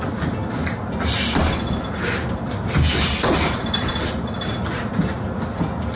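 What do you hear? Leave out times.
Heavy bag work.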